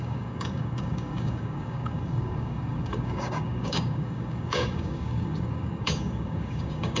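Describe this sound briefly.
Scattered small metallic clicks and taps of steel pliers and a coil tension spring against a parking brake shoe assembly as the spring is hooked into its hole.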